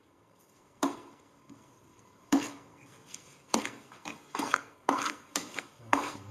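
A metal spatula knocking and scraping against a metal frying pan while stirring a tomato and chilli mixture: about nine sharp, ringing clanks at uneven intervals, coming faster in the second half.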